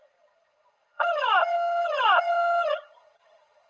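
A loud siren-like tone of under two seconds, starting about a second in. It swoops down twice, each time settling on a held note, and drops away as it cuts off.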